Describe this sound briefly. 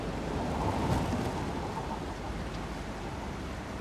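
Steady rumbling wash of a Hurtigruten coastal ship under way.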